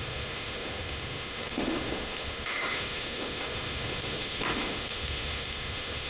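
Carrots and onions frying in butter in a small pressure cooker, a steady sizzle, broken by a sharp knock about two and a half seconds in and two fainter ones before and after.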